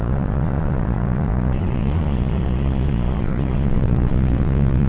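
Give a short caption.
Motorcycle engine running under way, with wind and road rush over the bike.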